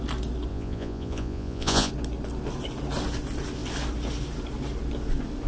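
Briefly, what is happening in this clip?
A fried taco shell being bitten and chewed: a few short, sharp crunches between quieter chewing.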